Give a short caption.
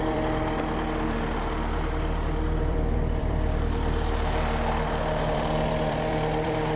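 Caterpillar 289D compact track loader's diesel engine idling steadily.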